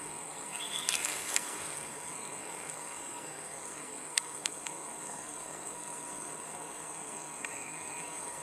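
Forest insects keeping up a steady, high-pitched drone, with a steady lower tone beneath it. A brief burst of noise comes about a second in, and a single sharp click near the middle.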